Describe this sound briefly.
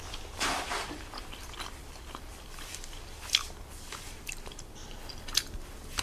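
A person chewing a mouthful of Japanese takeout food (sashimi and sides) close to the microphone: irregular short wet clicks and smacks of the mouth.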